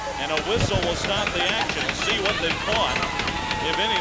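Ice hockey arena sound during live play: crowd voices and shouts with repeated sharp clacks of sticks, skates and puck on the ice. A long held tone starts about three and a half seconds in.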